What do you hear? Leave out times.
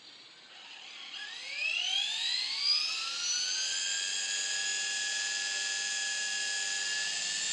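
JR Voyager E electric RC helicopter spooling up.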